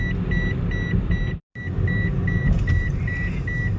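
Steady road and engine rumble inside a moving car's cabin, with a dashboard warning beep repeating about two and a half times a second. The sound cuts out for a split second about one and a half seconds in, then carries on.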